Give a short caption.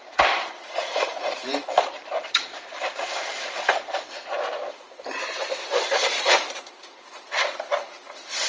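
A sheet of paper rustling and crinkling as it is wrapped and pressed around a small electric ducted-fan motor.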